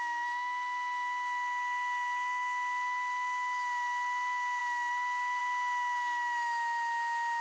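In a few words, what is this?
die grinder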